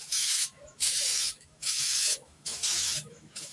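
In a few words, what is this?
spray paint can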